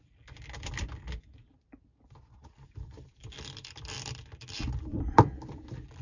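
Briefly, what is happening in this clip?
Handling noise from a 1:6 scale action figure: small plastic clicks and rubbing as a swappable hand is worked off its wrist peg.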